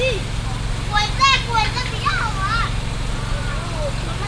大鳥國小, Dawu Township - Kids play area
Kids play area, Pumps, School children's voice, Bird cry
Dawu Township, 大鳥聯外道路, 23 March 2018, ~15:00